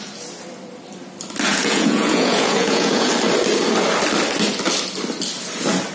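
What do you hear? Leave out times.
A box cutter slicing through the plastic film wrapping and packing tape on a large cardboard shipping box, and the plastic being torn and pulled away.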